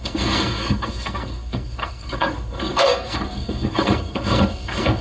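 Clicks and knocks from a Mr. Heater Buddy portable propane heater's controls being worked to start it, with one loud sharp snap about three seconds in.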